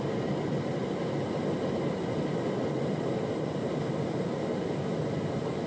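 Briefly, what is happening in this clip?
Steady rushing cockpit noise of a Bombardier CRJ700 regional jet on final approach in landing configuration, flaps at 45, with a few faint steady high tones over it.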